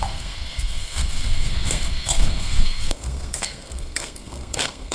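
Wire potato masher pressing boiled potatoes in a ceramic bowl: repeated soft thuds and squishes with clicks of metal against the bowl. About two and a half seconds in it cuts to a much quieter stretch with a few light clicks as canned corn is tipped onto the mash.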